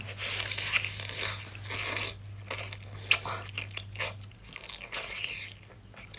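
Close-miked eating sounds of razor clams in spicy sauce being bitten and sucked off a wooden skewer, with wet chewing and a run of short sharp clicks.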